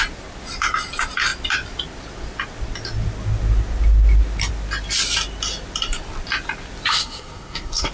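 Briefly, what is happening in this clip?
Scattered sharp clicks and soft handling noise as the iPhone XS's replacement screen is squeezed and pressed down into its frame.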